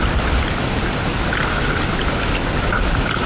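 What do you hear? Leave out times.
Canoe paddling, muffled by a waterproof camera housing: faint paddle splashes and knocks at uneven intervals over a steady thin hiss.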